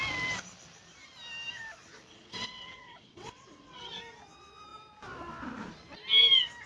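Cats meowing repeatedly, a string of separate high-pitched meows, the loudest one near the end.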